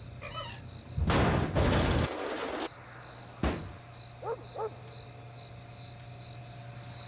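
A snack vending machine being shoved and banged: two heavy, noisy bangs about a second apart, then a single sharp knock. Under it a steady low hum and faint cricket-like chirping.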